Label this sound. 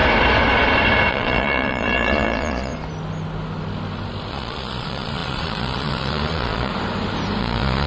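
train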